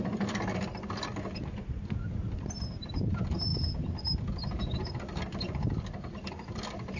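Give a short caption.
Winch lowering a John Deere STX46 riding mower down metal ramps off a pickup bed.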